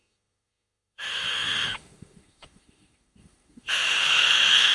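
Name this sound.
kite chick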